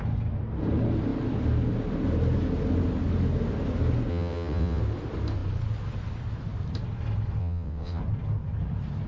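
Sailboat's inboard engine running with a low rumble, building about a second in under a short burst of ahead power and easing after about five seconds. The prop wash is driven against the rudder held hard to port to steer the stern while backing in. A few sharp clicks come in the second half.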